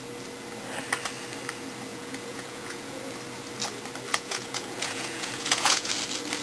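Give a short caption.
A hockey card box and its foil packs being opened by hand.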